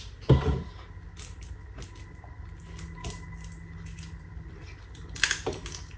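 Boiled seafood being eaten by hand, with scattered small shell clicks and crunches. A louder knock comes just under half a second in, and a cluster of cracks near the end.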